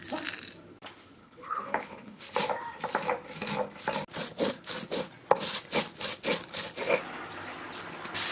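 Stone grinding slab and stone roller (sil-nora) crushing whole coriander seeds, black peppercorns and dried red chillies into a wet spice paste: a run of back-and-forth stone-on-stone scraping strokes, about three a second.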